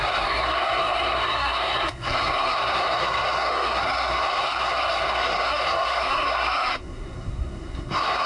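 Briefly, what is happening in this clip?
Galaxy DX 959 CB radio receiving on channel 19: a steady hiss of band static through its speaker.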